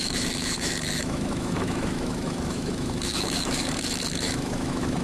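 Boat motor running steadily at trolling speed, with two stretches of high whirring, each a bit over a second long, near the start and about three seconds in.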